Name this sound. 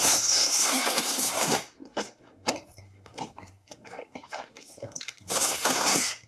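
eating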